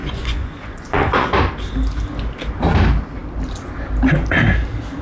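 Chopsticks knocking and scraping against a stainless steel bowl while mixing noodles: a few short clinks and taps, the loudest about three seconds in.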